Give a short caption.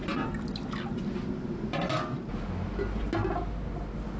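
Water from a hose pouring into large metal cooking pots.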